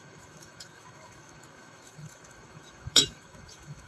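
Low room noise with a few faint clicks, then one sharp clink of tableware, a utensil knocking against a dish or glass, about three seconds in.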